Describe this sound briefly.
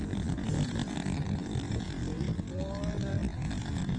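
Strong wind buffeting the microphone, over the twin engines of a large radio-controlled PBY Catalina model running as it rolls across a grass field.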